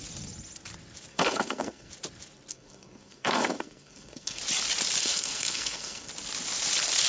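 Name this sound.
wooden poles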